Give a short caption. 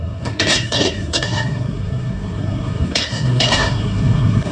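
Metal wok spatula clanking and scraping against a steel wok and plate as stir-fried vegetables are served out.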